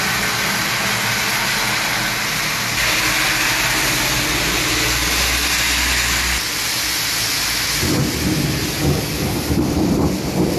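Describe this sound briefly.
Steady rain falling on a street with traffic passing.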